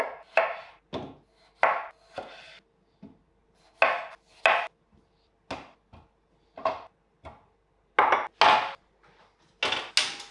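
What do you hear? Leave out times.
Kitchen clatter of utensils and dishes.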